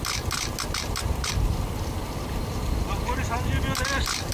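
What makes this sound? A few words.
camera shutter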